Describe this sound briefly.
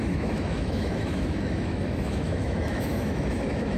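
Freight cars of a mixed manifest train rolling past at close range: steady wheel-on-rail noise.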